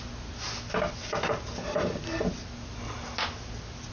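A few light clicks and taps of small screws being picked up and handled on a wooden workbench, over a faint steady hum.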